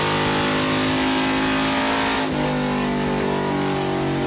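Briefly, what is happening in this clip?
Camaro SS V8 engine pulling hard through the gears, its pitch climbing and falling back at each shift, over and over.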